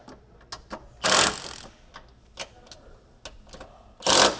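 Ratchet wrench with a 12 mm socket clicking as it runs down the nuts on a shock absorber's top mount, in irregular runs of clicks. Two louder short bursts come about a second in and near the end.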